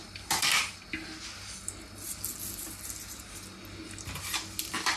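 A few light clicks and taps of kitchen items being handled in the first second, then low, quiet room tone with a couple of faint taps near the end.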